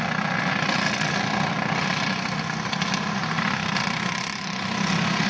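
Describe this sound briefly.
Several racing kart engines running at speed as sprint karts lap the track, their overlapping engine notes blending into one continuous, loud sound.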